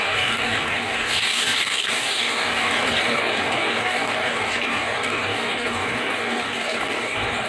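Batter-coated fish pieces deep-frying in hot oil in a steel kadai: a loud, steady sizzle of bubbling oil, with a brief louder surge of sizzling about one and a half seconds in.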